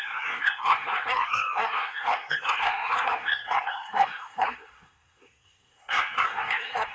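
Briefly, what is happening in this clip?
Several leashed boar-hunting dogs yelping and whining in three long bouts.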